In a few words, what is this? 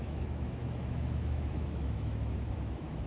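vehicle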